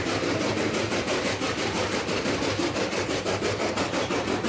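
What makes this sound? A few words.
machine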